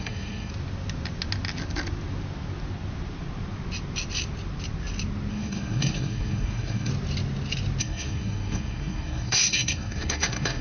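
Small clicks and taps of a clear plastic cover plate and a metal motorcycle cylinder head being handled, with one sharp clack a little before the end, over a steady low rumble.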